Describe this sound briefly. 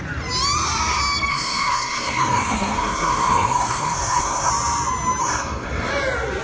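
Killer whale calling in air with its head held out of the water.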